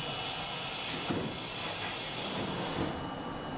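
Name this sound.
subway car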